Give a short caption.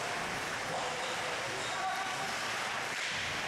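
Ice hockey rink sound during play: a steady wash of spectators' and players' voices and calls, with occasional knocks of sticks and puck.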